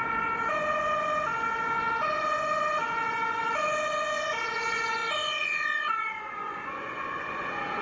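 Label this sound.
ambulance siren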